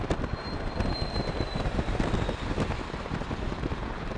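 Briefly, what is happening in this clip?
Steady rush of wind and road noise recorded from a moving car at highway speed, with dense crackling buffeting on the microphone.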